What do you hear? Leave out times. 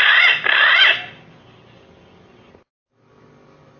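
Pink-necked green pigeon (punai gading) calling.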